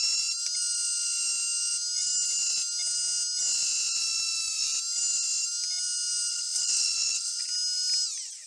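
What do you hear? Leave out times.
Rotary engraving tool on a flexible shaft running at high speed while its bit engraves a perspex disc: a steady high-pitched whine whose pitch dips slightly now and then, with a scratchy grinding noise that comes and goes as the bit touches and lifts off the plastic.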